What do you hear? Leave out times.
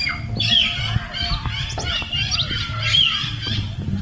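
Small birds chirping and twittering all through, in many short, quick, overlapping notes, over a steady low hum.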